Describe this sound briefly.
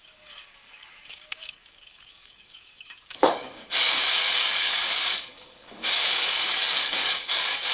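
Compressed-air paint spray gun hissing as it is triggered: one long burst.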